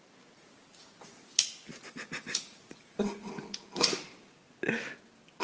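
A handheld flint lighter struck several times in a row, its thumb wheel clicking and scraping as it sparks and the flame catches. The first sharp click comes about one and a half seconds in, followed by a series of irregular strikes.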